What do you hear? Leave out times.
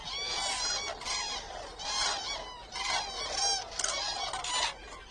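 A large flock of common cranes calling, many short trumpeting calls overlapping one after another.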